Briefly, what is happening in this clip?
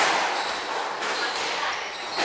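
A squash rally.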